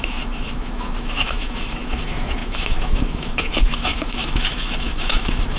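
Cardstock rubbing and rustling under the hands, with scattered light clicks and taps, as a folded paper card is slid and pressed flat.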